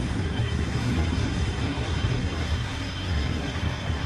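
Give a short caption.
Busan Metro Line 1 thyristor-chopper electric train running close by on the rails, a loud steady rumble of wheels and running gear.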